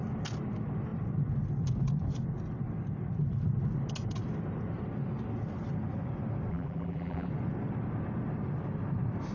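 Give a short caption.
Steady low rumble of a car cabin on the move, with scattered light clicks and taps of plastic DVD cases being handled.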